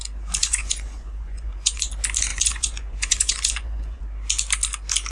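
Computer keyboard typing: quick runs of keystrokes in several bursts, separated by pauses of about half a second to a second, over a steady low hum.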